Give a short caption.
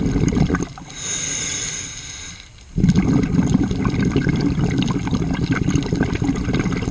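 Scuba diver breathing through a regulator underwater.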